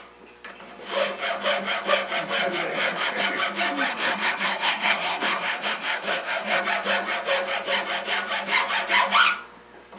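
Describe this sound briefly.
Round chainsaw file rasping back and forth in the spiral grooves of a wooden lathe spindle, smoothing out the marks of the coarser file. Rapid, even strokes come in three long spells broken by short pauses.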